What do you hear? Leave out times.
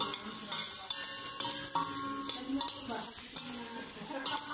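Sliced tomatoes, onion and garlic sizzling as they sauté in oil in a stainless steel pot. A ladle stirs them, scraping and clinking against the pot's side and bottom.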